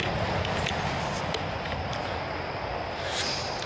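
Steady outdoor background noise with a few sharp clicks of the handheld camera being moved, three of them in the first second and a half, and a brief high-pitched sound about three and a half seconds in.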